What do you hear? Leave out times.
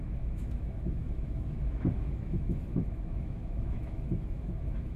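A moving train heard from inside a passenger carriage: a steady low rumble with scattered irregular knocks and thuds from the running gear.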